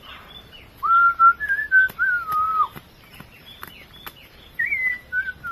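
A person whistling two wavering phrases. The second phrase starts higher and steps down to a long held note near the end. Faint high bird chirps and scattered light clicks run underneath.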